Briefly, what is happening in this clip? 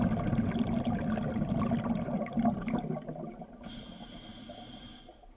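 Scuba diver breathing through a regulator underwater.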